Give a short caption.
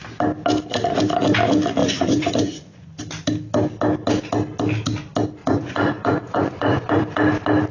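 Wooden pestle pounding whole spices in a stone mortar.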